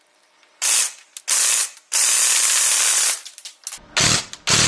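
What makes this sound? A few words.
airsoft gun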